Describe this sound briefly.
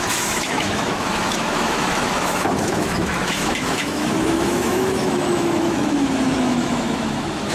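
Automated side-loading recycling truck with an Elliptical body working the curb: its engine runs while the hydraulic arm lifts and dumps blue recycling carts.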